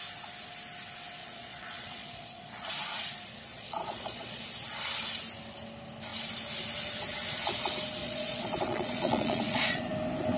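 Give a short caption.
WAG9 electric freight locomotive approaching along the track.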